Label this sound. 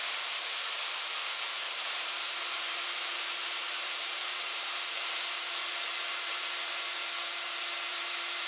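router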